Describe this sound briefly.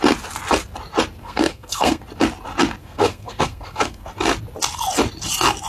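Crushed ice being bitten and chewed close to the microphone.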